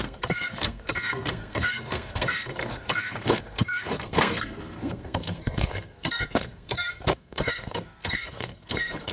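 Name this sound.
floor jack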